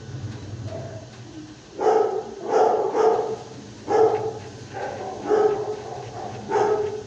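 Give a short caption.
Shelter dogs barking repeatedly in quick runs of barks with short pauses, with a few drawn-out sliding notes among them.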